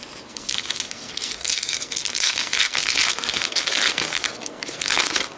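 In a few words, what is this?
foil wrapper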